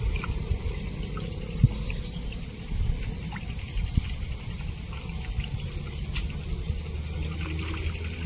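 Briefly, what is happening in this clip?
Steady high-pitched chorus of insects.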